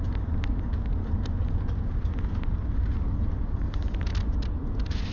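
Motor coach on the move, heard from inside the cabin: a steady low engine and tyre rumble on a wet road, with scattered light clicks and a brief hiss about four seconds in.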